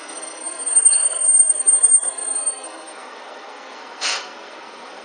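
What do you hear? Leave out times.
Train in the station with a high, steady wheel squeal over a steady rumble.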